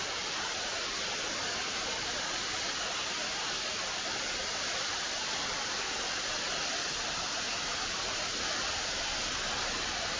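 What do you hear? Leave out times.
Steady rush of water from a fast-flowing mountain stream and waterfall.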